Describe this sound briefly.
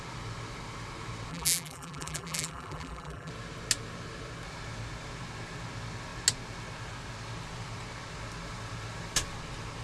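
Nylon zip ties being handled and cinched around hydraulic steering hoses: short, sharp zips and clicks scattered through, over a steady low machine hum.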